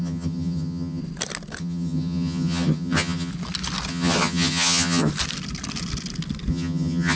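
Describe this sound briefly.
Dry fallen leaves crackling and rustling in short bursts, with scattered small clicks, as boots shift and hands work through leaf litter to cut mushrooms with a knife.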